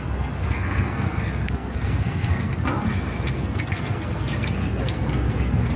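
Outdoor city-park ambience: a steady low rumble with faint distant voices.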